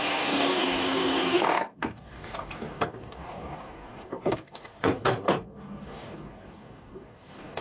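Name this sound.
drill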